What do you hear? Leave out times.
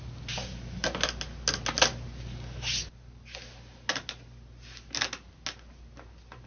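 Small magnetic balls clicking as they snap together, a scattering of sharp clicks while a wheel built from magnetic balls is pressed onto a magnetic-ball car body.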